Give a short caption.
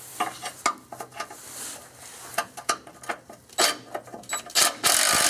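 DeWalt cordless impact tool driving the bolts of a steel skid plate, running in several bursts, with single clicks and knocks between them.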